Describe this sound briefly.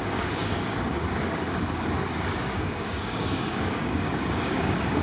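Steady outdoor background rumble with a constant low hum and no distinct events.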